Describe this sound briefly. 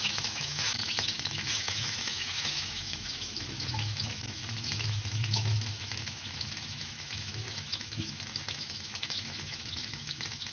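Flour- and cornstarch-coated chicken thighs shallow-frying in oil in a wok: a steady crackling sizzle, with a few sharp taps along the way.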